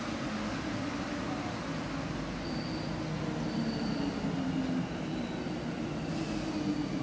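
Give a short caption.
Santiago Metro trains in a station: steady rumble of steel wheels on rail, with a whine that falls slowly in pitch as a train slows.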